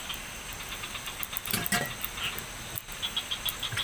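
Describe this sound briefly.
Night chorus of frogs and insects: repeated rapid pulsed trills over a steady high-pitched drone, with a few sharp clicks scattered through.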